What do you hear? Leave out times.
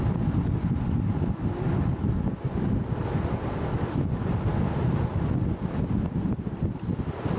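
Wind buffeting the microphone of a camera riding along on a moving bicycle: a steady, gusting low rumble.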